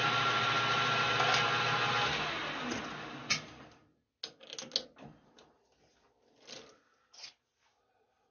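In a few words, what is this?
lathe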